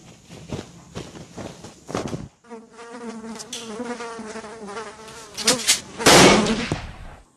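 A buzz like a flying insect's, wavering in pitch, lasts about three seconds. It is followed by a few sharp clicks and a loud noisy burst about a second long near the end.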